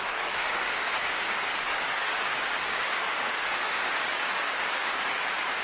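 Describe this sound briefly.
Large audience applauding.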